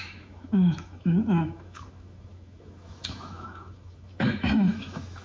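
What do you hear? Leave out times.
Close-up mouth sounds of a woman eating chitterlings.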